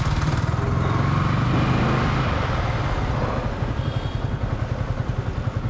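Yamaha sport motorcycle's engine running at low speed as the bike rolls slowly, easing off about two thirds of the way through into an even, pulsing low-rev beat.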